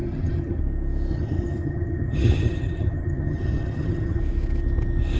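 Slow breathing close to the microphone, a soft hiss that swells and fades every second or two, over a steady low rumble and a constant hum.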